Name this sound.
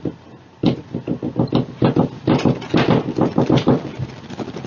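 clicking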